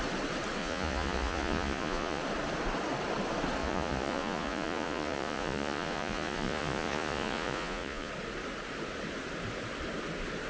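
Mountain stream flowing, a constant rush of water with no distinct events, a little softer from about eight seconds in.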